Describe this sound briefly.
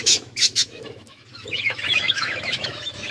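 Budgerigars chattering.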